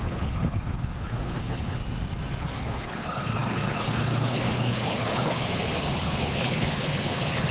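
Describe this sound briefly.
Motorcycle engine running steadily as the bike is ridden.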